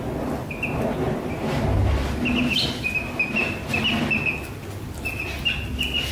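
Ducklings peeping: a run of short high chirps, several a second, starting about half a second in and stopping shortly before the end, over soft rustling as the ducklings shift against the wicker basket.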